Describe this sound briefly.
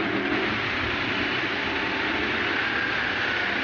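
Wheeled excavator's diesel engine running steadily, mixed with the noise of street traffic and passing motorbikes.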